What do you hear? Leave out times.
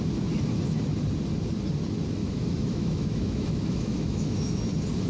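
Steady cabin noise of a Boeing 737 on approach, heard inside the cabin at a window seat over the wing: its CFM56 turbofan engines and the airflow over the airframe with the flaps extended. The noise is low and even throughout, with no rises or breaks.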